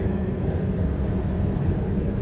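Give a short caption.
Highway driving noise from a moving road vehicle: a steady low rumble of engine and tyres with a steady droning engine tone.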